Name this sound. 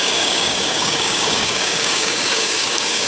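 wind and tyres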